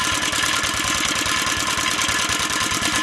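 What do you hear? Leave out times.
1938 International Harvester LB 3-5 hp hopper-cooled, single-cylinder stationary engine running steadily after starting, with a rapid, even beat that does not let up.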